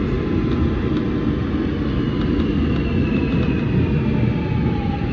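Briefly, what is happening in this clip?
Seoul Subway Line 7 electric train braking into a station: a heavy steady rumble of wheels on rail, with a whine that falls in pitch as the train slows to a stop.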